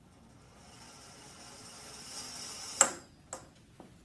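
A ball rolling down a long metal ramp, the rolling noise growing steadily louder for about three seconds. It then strikes the stop at the bottom of the ramp with a sharp, ringing metallic clack, and gives a smaller knock half a second later.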